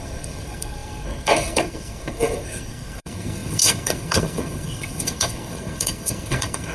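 Gas stove burner being lit: the knob turning and a few sharp igniter clicks, then several light metallic clinks against a steel cooking pot.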